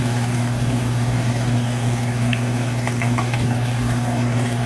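Chicken thigh frying in hot oil in a pan: a steady sizzle with a few pops and crackles about three seconds in, over a steady low hum.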